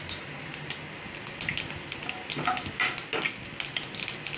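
Tempering spices (mustard seeds, urad dal, cumin, fennel and fenugreek) crackling and popping in hot oil in a nonstick kadai, with sharp pops over a steady sizzle. About two and a half seconds in, a spatula scrapes and stirs through them.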